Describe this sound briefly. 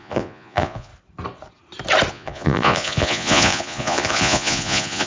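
Cardboard trading-card blaster box being handled and opened, its foil card packs rustling and crinkling as they are pulled out. A few separate taps come first.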